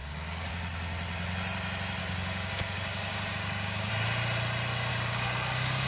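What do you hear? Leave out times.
Ford pickup truck engine revving hard during a burnout.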